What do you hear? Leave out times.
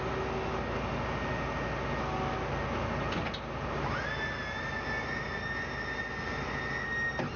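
Heavy stone-spreader truck running steadily.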